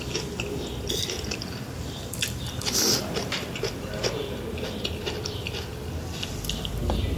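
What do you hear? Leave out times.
A person chewing and biting food close to the microphone, a home-cooked plate of salad lettuce, tomato and fried pork chop.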